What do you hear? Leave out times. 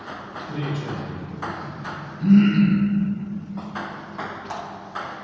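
Table tennis rally: the ball clicks off the bats and the table in quick succession.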